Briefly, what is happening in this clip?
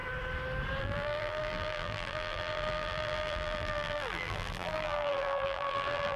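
WL Toys WL915 RC speedboat's brushless motor whining at speed, a steady high tone with overtones that rises a little as it runs.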